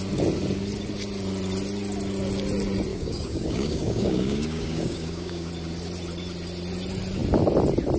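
An engine running steadily with a low hum. Its pitch dips and climbs again about three and a half seconds in, and it fades out near the end. Two short knocks come shortly before the end, and there is high chirping above the hum.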